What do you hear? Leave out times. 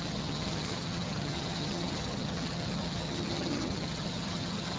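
Loud, distorted harsh noise from a gorenoise recording: a dense wall of static with a low rumble that comes and goes irregularly underneath.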